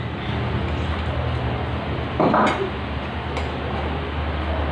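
Spoon and fork clinking and scraping on plates during a meal, with one louder clatter about halfway through, over a steady low hum.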